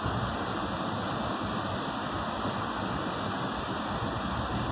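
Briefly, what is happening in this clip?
Steady rushing of river water pouring through white-water rapids.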